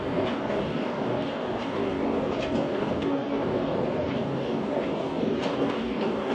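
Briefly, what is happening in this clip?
Locomotive-hauled KORAIL Line 4 electric multiple unit running on the track, its wheels clicking over rail joints.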